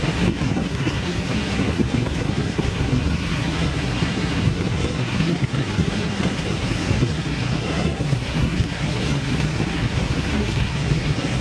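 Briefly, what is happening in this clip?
Piper J-3 Cub's engine and propeller running steadily, mixed with heavy wind rush in the cockpit as it descends over a grass strip. Later the sound turns rougher, with uneven thumps as the wheels touch down and roll over the grass.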